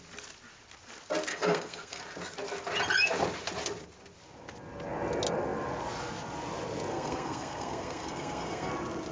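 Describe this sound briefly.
A run of loud knocks and clatters.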